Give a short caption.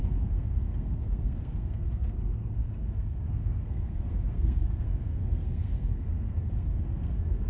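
Steady low road and drivetrain rumble inside the cabin of a 2020 Toyota 4Runner driving along a country road.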